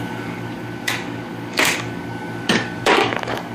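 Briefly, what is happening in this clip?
Star Universal progressive reloading press being cycled to load .45 ACP rounds: an irregular run of sharp metal clicks and clacks from the handle, shell plate and case feed.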